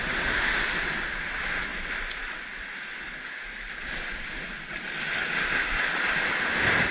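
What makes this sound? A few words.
ocean waves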